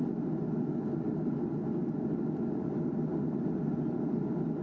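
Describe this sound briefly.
Airbus A300-600R cabin noise in flight: a steady low roar of the engines and rushing air, heard inside the cabin.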